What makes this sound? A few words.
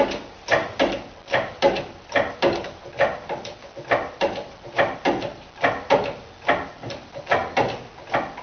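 truck crane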